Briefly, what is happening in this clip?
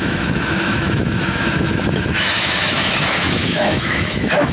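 Small Andrew Barclay 0-4-0 saddle-tank steam locomotive moving off slowly.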